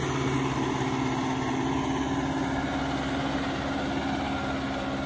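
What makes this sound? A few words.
tractor engine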